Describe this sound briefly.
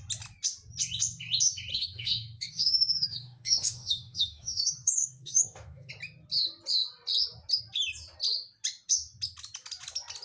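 Male kolibri ninja (konin) sunbird singing in full voice (gacor): long, fast runs of high, thin twittering notes with hardly a break.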